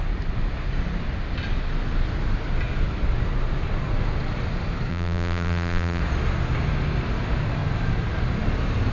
Tianjin St., Zhongzheng Dist. - walking in the Street
soundwalk, Traffic Sound, from Chang'an E. Rd. to Nanjing E. Rd., Binaural recordings, Zoom H4n+ Soundman OKM II
Zhongshan District, Taipei City, Taiwan, 20 January 2014